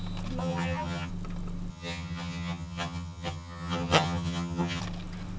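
A car idling, heard from inside the cabin as a steady low hum. A short wavering voice comes about half a second in, with scattered clicks and one sharp click about four seconds in.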